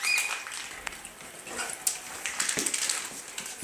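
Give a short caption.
A Doberman being hand-fed frankfurters: chewing and smacking.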